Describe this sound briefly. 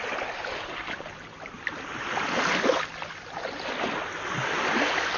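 Small sea waves lapping and breaking on a pebble beach.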